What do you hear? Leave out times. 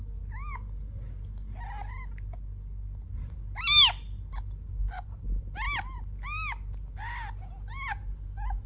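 Newborn kittens mewing.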